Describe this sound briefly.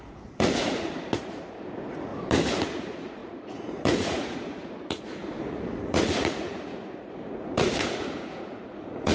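Aerial fireworks bursting overhead.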